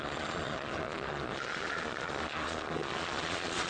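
Fire engine's pump engine running steadily, supplying water to the hose line, with a few short knocks and clatters of equipment around the middle.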